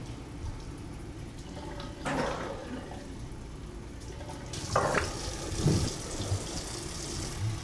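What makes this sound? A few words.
water tap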